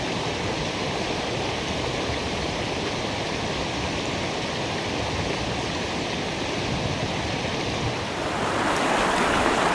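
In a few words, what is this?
stream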